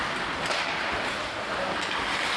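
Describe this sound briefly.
Ice hockey in play: skates scraping and carving the ice in a steady hiss, with about five sharp clacks of sticks striking the puck or the puck hitting the boards.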